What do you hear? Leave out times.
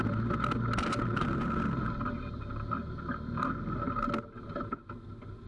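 Textron Havoc X UTV engine running at low speed while crawling over rocks, with occasional sharp knocks as the machine climbs.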